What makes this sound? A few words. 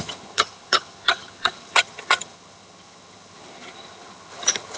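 saw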